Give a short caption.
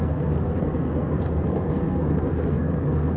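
Cabin noise inside an Airbus A319-100 jet airliner: a steady low engine drone with a rushing airflow hiss, loud and unchanging.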